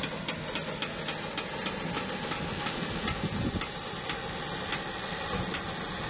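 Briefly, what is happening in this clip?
Massey Ferguson tractor's diesel engine running steadily under load, with repeated short sharp clicks over the drone.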